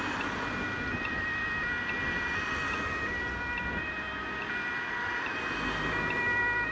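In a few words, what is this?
siren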